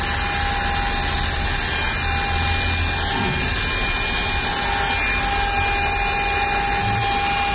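Electric hair clippers running steadily, a constant hum with a thin high whine.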